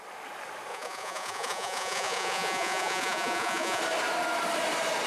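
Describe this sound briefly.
c2c electric multiple unit train running past on the line: wheel-on-rail noise with a whine that falls slightly in pitch.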